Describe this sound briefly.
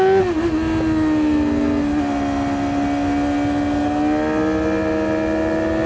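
Yamaha R6 RJ15's 600 cc inline-four engine heard from the rider's seat, revs climbing and falling over and over as the bike accelerates and rolls off, with sudden jumps in pitch at gear changes.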